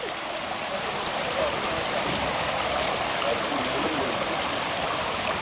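Water running in a fountain pool: a steady, even rushing hiss.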